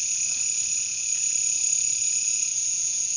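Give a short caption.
Steady night chorus of insects such as crickets: a continuous high shrill trill that holds at an even level.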